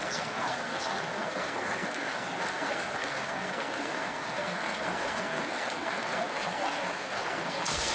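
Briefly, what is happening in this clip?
Small waterfall trickling and splashing down a rock face.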